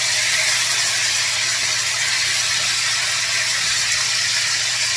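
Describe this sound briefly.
Seasoned chicken wings hit hot butter in a nonstick frying pan over high heat.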